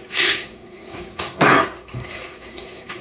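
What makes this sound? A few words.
pepper grinder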